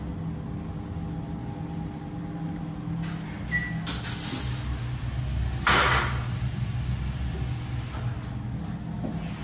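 Steady low mechanical hum, with a short burst of hiss about four seconds in and a single sharp knock about six seconds in.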